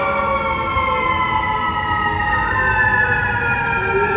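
Fire truck siren wailing as the apparatus drives away, its pitch sliding slowly down and then rising again near the end.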